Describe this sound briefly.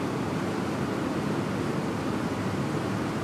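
Fast-flowing mountain river, the Takaragawa, rushing over rocks in white-water rapids: a steady, even rush of water.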